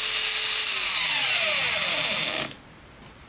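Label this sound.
belt sander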